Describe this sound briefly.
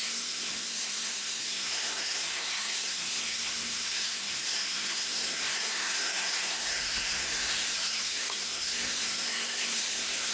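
Erle-Copter quadcopter's electric motors and propellers whirring in flight, the pitch drifting up and down as the motor speeds change, with a steady high whine on top.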